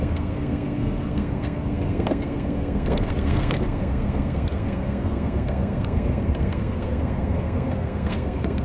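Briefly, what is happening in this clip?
Steady low rumble of a coach bus's engine and tyres, heard from inside the passenger cabin while it drives along, with a faint droning tone and a few brief clicks or rattles.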